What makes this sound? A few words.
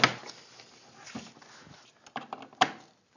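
power strip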